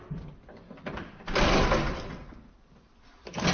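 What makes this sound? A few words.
door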